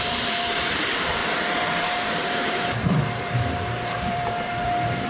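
Steady machine drone with a constant mid-pitched hum and hiss, with a soft low bump about halfway through.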